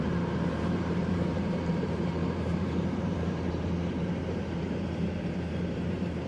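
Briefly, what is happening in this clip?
Diesel engine of a Kubota combine harvester running steadily with a low, even hum, slowly growing fainter.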